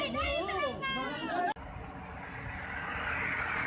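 Women's voices talking and calling out in a crowd, then an abrupt cut to road traffic noise that slowly swells as a vehicle approaches.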